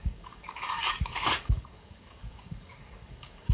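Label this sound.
plastic packaging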